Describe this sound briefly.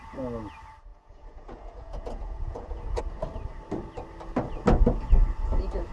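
Hand tools and metal fittings clicking and knocking as a man works with a wrench inside the open housing of an MEP-802A generator.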